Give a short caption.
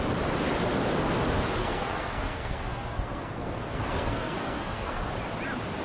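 Small surf breaking and washing up the sand, with wind buffeting the microphone.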